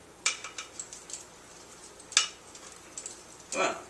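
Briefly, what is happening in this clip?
A silicone spatula scraping and knocking against a mixing bowl as sticky, risen bread dough is worked out of it onto a foil-lined baking sheet: scattered short clicks and light knocks.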